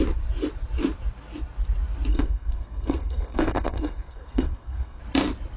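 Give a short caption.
Close-miked eating sounds: chewing with many short, irregular wet mouth clicks and lip smacks, as rice, fried dried fish and eggplant are eaten by hand.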